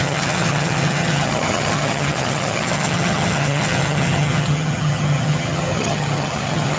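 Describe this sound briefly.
Small fishing boat's inboard diesel engine droning as it passes close, swelling louder several times, over sea chop and wind buffeting the microphone.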